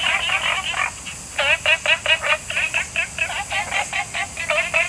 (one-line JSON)
{"title": "青蛙ㄚ 婆的家, Taomi Ln., Puli Township - Frogs chirping", "date": "2015-09-03 20:31:00", "description": "In the bush, Frogs chirping, Small ecological pool\nZoom H2n MS+XY", "latitude": "23.94", "longitude": "120.94", "altitude": "463", "timezone": "Asia/Taipei"}